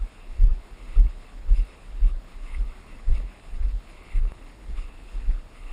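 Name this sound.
footsteps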